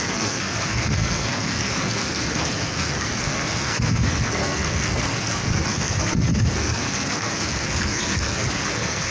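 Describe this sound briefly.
Heavy rain falling steadily, a dense even hiss of rain on the ground. A few short low thumps break through it here and there.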